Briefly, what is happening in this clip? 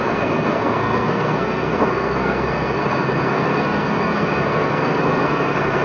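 KiHa 200 series diesel railcar heard from inside the cabin as it pulls away from a stop: a steady diesel engine and running rumble.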